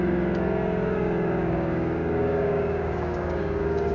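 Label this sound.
warning siren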